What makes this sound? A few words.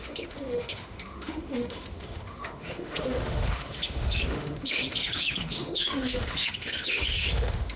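budgerigar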